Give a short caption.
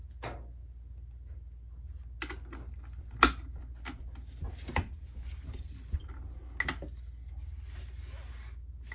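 A nylon sling's buckles and hooks and the AK pistol being handled on a padded workbench as the sling is fitted: scattered clicks, rattles and knocks of metal and plastic.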